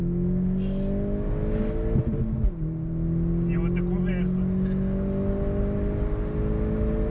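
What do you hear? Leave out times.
Opel Corsa OPC's 1.6 turbo four-cylinder heard from inside the cabin, accelerating with its exhaust cut-out valve open ahead of the catalytic converter. The engine note climbs and drops back at each shift, several times over.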